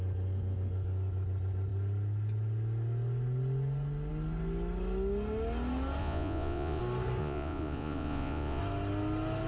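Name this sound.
car engine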